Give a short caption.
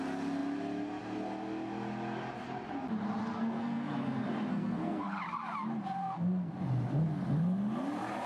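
Mercedes-Benz 5-litre V8 rally car driven hard, its engine note climbing steeply and dropping back again and again as it accelerates, shifts and lifts. A few brief tyre squeals come through in the corners.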